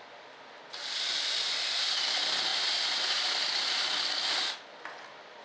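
Hand-held electric drill running for nearly four seconds as its bit bores through plywood, starting about a second in and cutting off suddenly, followed by a couple of light knocks. A steady background hiss runs underneath.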